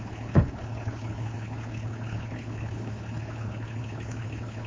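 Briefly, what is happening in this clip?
Small engine running steadily, driving a rotating steel-drum tumbler that mixes clay and straw.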